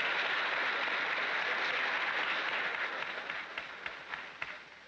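Audience applauding: a steady patter of clapping that, about three seconds in, thins out into a few last scattered claps and dies away.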